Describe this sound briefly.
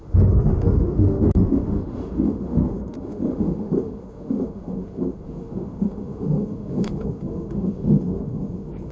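Thunder from a close lightning strike.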